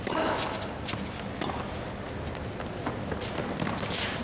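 Tennis rally: a ball struck back and forth by rackets, with three sharp hits a second or two apart and the players' footsteps on the court in between.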